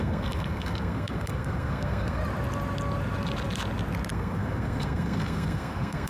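A cat crunching dry kibble: sharp, irregular crunches over a steady low background rumble.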